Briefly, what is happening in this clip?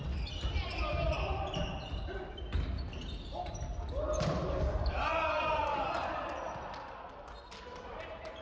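Several players' voices calling out across a gymnasium, mixed with repeated sharp thuds of a volleyball being hit and bouncing on the wooden floor. It all echoes in the large hall.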